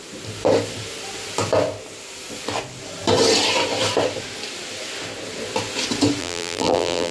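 Flat spatula stirring and scraping grated carrots against a large metal kadai, a stroke every second or so with one longer scrape near the middle. A steady sizzle runs underneath from the carrots frying in ghee.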